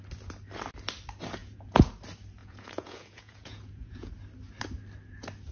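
Soft slime mixed with clay being kneaded and folded by hand, giving irregular sticky clicks and squishes, with one loud thump about two seconds in.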